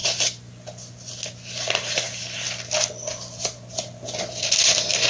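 Thin Bible pages being leafed through by hand: scattered soft rustles and flicks of paper, with a louder run of page turns about four and a half seconds in.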